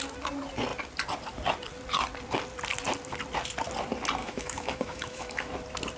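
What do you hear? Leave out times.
Close-miked chewing with many sharp, irregular crunches: a person eating fried carp and rice by hand, with a faint steady hum underneath.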